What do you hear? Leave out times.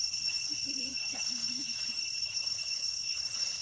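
Steady insect chorus, an even high-pitched drone held at two pitches, over a low rumble. A few short bursts of noise rise over it along the way.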